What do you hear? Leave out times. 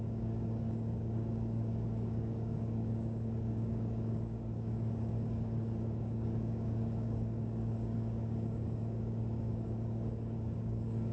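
Steady cabin drone of a Pilatus PC-12 in cruise, its single Pratt & Whitney PT6A turboprop and propeller running evenly, heard from inside the passenger cabin.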